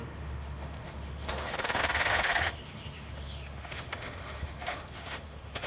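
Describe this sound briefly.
Die-cast First Gear front loader toy garbage truck pushed by hand across a concrete sidewalk: its wheels roll and scrape in a few short runs.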